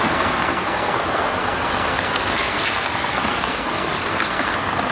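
Heavy construction machinery running steadily, including the diesel of a crawler crane working a clamshell grab: a dense, even noise with no clear engine beat. A few faint clinks come about two and a half seconds in.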